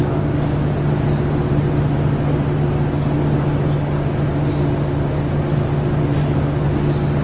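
A steady low mechanical hum over a constant background hiss, even throughout with no breaks.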